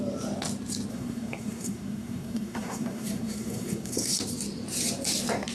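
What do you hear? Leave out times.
Scissors snipping through thin paper around a cut-out heart: a few faint, irregularly spaced cuts.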